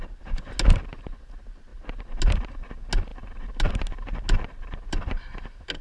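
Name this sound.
knocking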